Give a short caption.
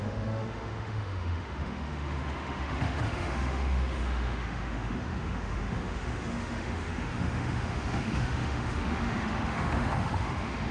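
Road traffic.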